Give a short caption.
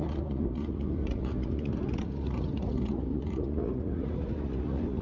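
Many motorcycles, mostly sport bikes, running together at low speed: a loud, steady mass of engine noise with scattered short, sharp sounds over it.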